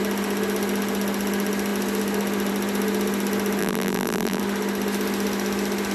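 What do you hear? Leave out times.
Film projector running: a steady, unchanging mechanical hum.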